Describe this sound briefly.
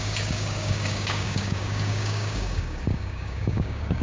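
Diesel engine of an International TD8G crawler dozer running, its note dropping and rising a couple of times as the load changes, with scattered sharp knocks and snaps.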